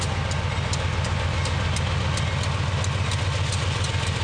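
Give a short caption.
CSX freight train passing close, led by GE diesel locomotives: steady low engine rumble with a pulsing beat and rapid wheel clicks. The lead unit's multi-note air horn sounds over it.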